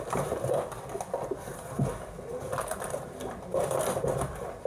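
Snack packages and wrappers being handled and packed away: scattered plastic rustles and light knocks at an irregular pace.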